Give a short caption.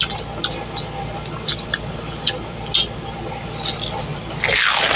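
Close-up eating sounds: scattered small crunches and mouth clicks of people biting and chewing food.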